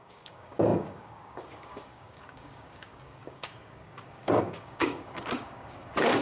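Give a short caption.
Spark plug socket and ratchet clicking and knocking as a spark plug is worked loose from a small outboard's cylinder head.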